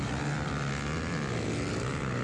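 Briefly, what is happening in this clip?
Honda CRF110F pit bike's single-cylinder four-stroke engine running hard under racing throttle, heard from on the bike.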